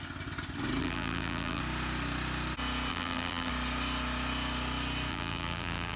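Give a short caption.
Two sharp clicks as a generator cord plug is worked into a power inlet box.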